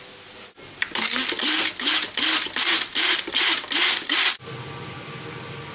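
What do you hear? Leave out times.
Hand trigger spray bottle misting water over a freshly sown pot of compost: about nine quick squirts in a row, each a short hiss.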